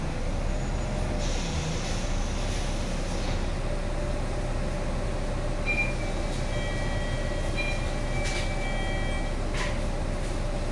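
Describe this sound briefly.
Volvo B9TL double-decker bus with a ZF Ecolife 6-speed automatic gearbox running, heard from a passenger seat: a steady engine and transmission drone with road noise.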